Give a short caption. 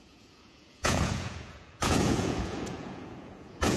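Three loud booms from 4-inch Magnus Ghost Killer canister shells.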